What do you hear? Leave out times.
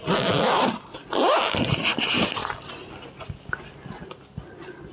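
A dog giving a few short barks and yelps.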